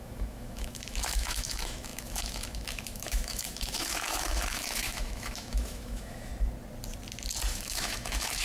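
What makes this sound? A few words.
card pack wrapper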